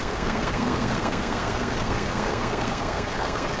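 River water lapping and trickling against the rocks at the shoreline, a steady watery wash.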